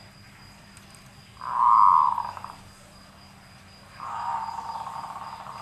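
Caged yellow-vented bulbul giving two harsh, buzzy calls: a short loud one about two seconds in, and a longer, quieter one from about four seconds in.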